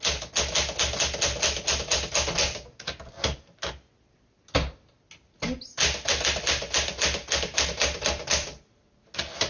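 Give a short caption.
1957 Smith Corona Sterling manual typewriter being typed on.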